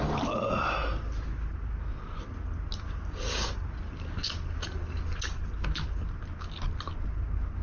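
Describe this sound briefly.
Close-miked chewing and biting of spicy braised chicken (dakbokkeumtang), with many small wet clicks and smacks. A few louder noisy mouth sounds come through.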